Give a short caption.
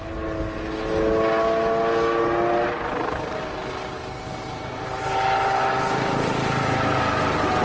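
Kawasaki OH-1 helicopter flying low past: loud rotor and turbine noise with a whine of several tones that bends in pitch as it passes.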